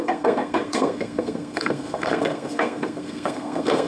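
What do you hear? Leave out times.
Irregular clicks, taps and a short scrape of a screwdriver working screws out of the metal top housing of a George Foreman Evolve grill, over a steady low hum.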